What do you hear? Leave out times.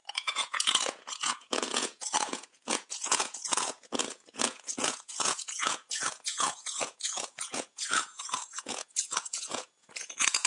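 Close-up crunching and chewing of hard ice: rapid cracks of ice breaking between the teeth, almost without let-up.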